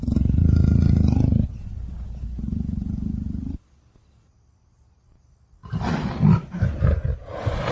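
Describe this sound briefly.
Big cat growling and roaring in rough, breathy calls.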